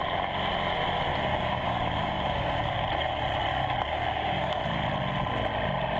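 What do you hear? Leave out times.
Dirt bike engine heard up close on a trail ride, its pitch rising and falling with the throttle.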